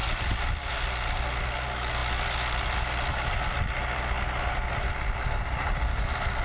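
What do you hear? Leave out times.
New Holland TK4060 crawler tractor's diesel engine running steadily under heavy load while pulling a vibrocultivator through tilled soil.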